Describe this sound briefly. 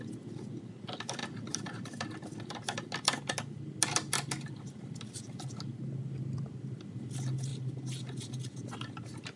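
Nut driver turning in the carburetor mounting bolts on a Briggs & Stratton mower engine: scattered, irregular light clicks and ticks of tool and bolt on metal.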